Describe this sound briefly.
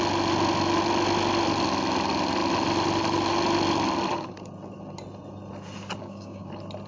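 Sewing machine doing hoop embroidery, running fast and steadily in two runs.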